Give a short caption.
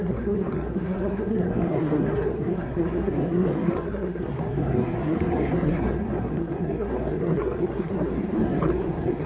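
Steady rumble of wind and rolling noise from riding in a track-cycling points race.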